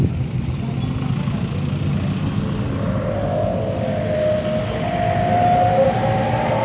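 Outdoor road traffic: a motor vehicle approaching and getting louder, with a whine that rises slowly in pitch from about halfway through.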